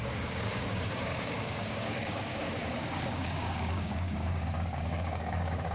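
First-generation Chevrolet Camaro SS V8 rolling past at low speed, its exhaust giving a steady, deep note with a choppy beat and no hard revving.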